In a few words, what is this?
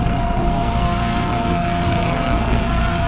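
boat motor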